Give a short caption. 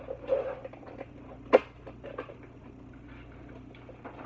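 Food packaging and items being handled on a kitchen countertop: light rustling and small clicks.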